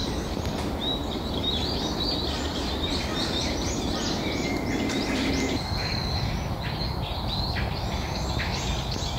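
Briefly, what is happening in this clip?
Wild songbirds chirping and calling, many short high notes through a steady background hush of woodland ambience.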